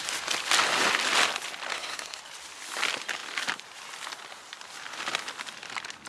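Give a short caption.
Tent fabric rustling and crinkling in irregular bursts as a thin fiberglass tent pole is forced through its sleeve, with a few sharp clicks.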